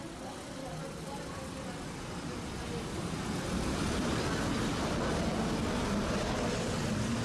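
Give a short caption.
Hess Swisstrolley 5 trolleybuses passing on wet cobblestones.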